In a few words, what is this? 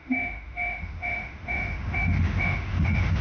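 level crossing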